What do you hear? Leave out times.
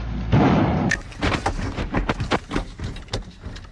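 A low rumble.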